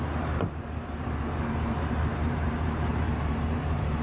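A vehicle engine idling steadily with a low hum, and a single sharp click about half a second in as the pickup's door latch is opened.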